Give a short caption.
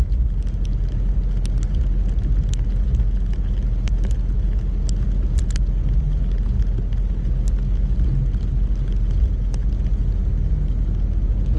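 A car driving, with steady low road and engine rumble and scattered faint sharp ticks.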